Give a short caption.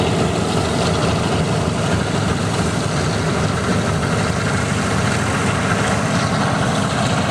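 Boeing B-17G Flying Fortress's four Wright R-1820 Cyclone radial engines running as the bomber taxis, a steady, even drone of propellers and engines.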